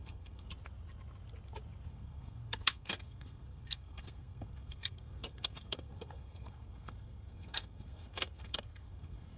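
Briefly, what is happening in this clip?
Pliers and metal hose clamps clinking in a car's engine bay as a coolant heater hose is worked loose: scattered sharp clicks.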